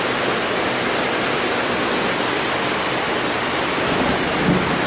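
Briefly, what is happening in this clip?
Heavy rain pouring steadily onto a paved driveway and lawn.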